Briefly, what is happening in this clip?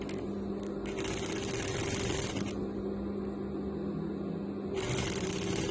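Industrial sewing machine running steadily with a constant hum as it stitches gold braid trim onto satin fabric.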